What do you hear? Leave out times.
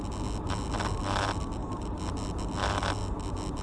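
Steady low rumble of a car driving at highway speed, heard from inside the cabin through a dashcam microphone, with a few brief mid-pitched sounds now and then.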